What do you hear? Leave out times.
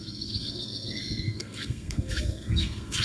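Small birds chirping and calling.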